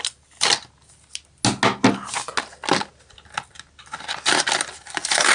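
Plastic blister packaging and its cardboard backing being torn open and handled: irregular crinkling and tearing, in scattered snaps at first and then a dense run near the end.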